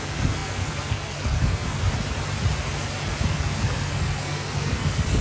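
Heavy rain pouring down: a loud, steady hiss with a low rumble underneath.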